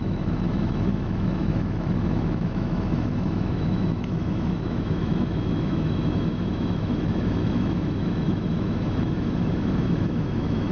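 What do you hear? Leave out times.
Airbus EC130 helicopter in cruise flight, heard from inside the cabin: a loud, steady low rumble from the rotor and turbine with a thin high whine over it.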